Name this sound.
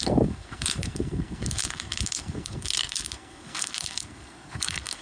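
crushed insects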